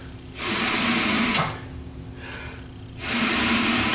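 Two rescue breaths blown through a CPR face mask into a training manikin: each a rush of breath about a second long, the first starting just over half a second in and the second about three seconds in.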